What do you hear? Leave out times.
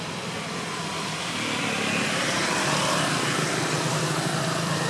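A motor vehicle passing.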